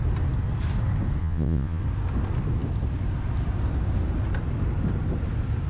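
Steady low rumble of outdoor background noise, with a few faint clicks and faint voices.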